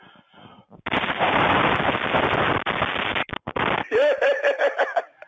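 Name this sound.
noise burst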